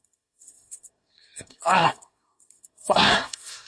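A man's effortful vocal sounds while heaving at a heavy engine: a short 'ah' about two seconds in, then a louder strained grunt about three seconds in. Faint small clicks and knocks come before.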